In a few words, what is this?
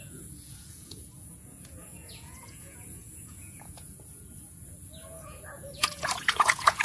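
water splashing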